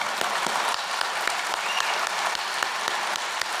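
Audience applauding, with one set of nearby claps standing out about four times a second over the steady clapping of the crowd.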